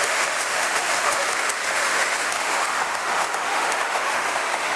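Large theatre audience applauding steadily: a dense wash of many hands clapping.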